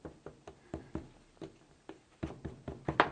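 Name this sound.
wooden board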